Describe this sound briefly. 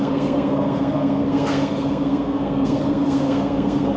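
Dining-room background of a restaurant: a steady low hum with a faint murmur of voices, and soft chewing of a burger close to the microphone.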